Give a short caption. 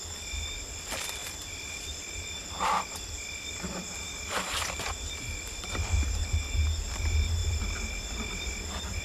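Insect chorus chirring steadily in several high pitches, with a few sharp knocks or clicks scattered through.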